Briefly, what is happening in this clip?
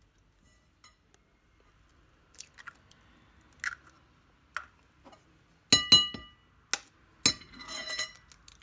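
Eggs knocked against the rim of a cut-glass bowl, the glass ringing briefly with each knock.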